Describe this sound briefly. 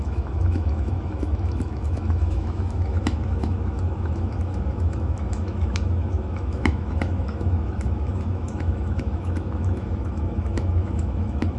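A dog's mouth noises close to the microphone.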